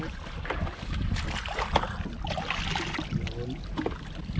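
Sea water sloshing and splashing around a person wading chest-deep, with wind rumbling on the microphone and a few light knocks.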